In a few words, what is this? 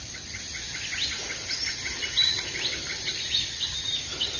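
birds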